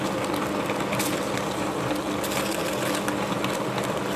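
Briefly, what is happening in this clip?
Motor-driven aluminium meat grinder running with a steady hum as it grinds bread into crumbs, with scattered sharp clicks throughout.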